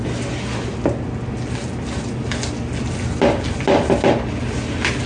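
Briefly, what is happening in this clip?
A spoon stirring thick dough in a mixing bowl: irregular soft knocks and scrapes of the spoon against the bowl, a few of them ringing briefly.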